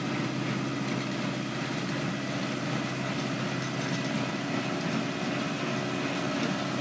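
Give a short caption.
Farm tractor engine running steadily while pulling a New Holland 315 small square baler at work.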